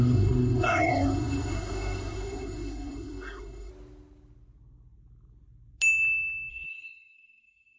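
A domestic cat meowing once about half a second in, with a fainter call a few seconds later, over the fading end of a guitar chord. About five and a half seconds in, a single bright ding rings out for about a second.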